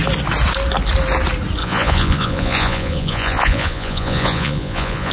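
Footsteps through dry, cut grass: a few irregular soft crackles and rustles.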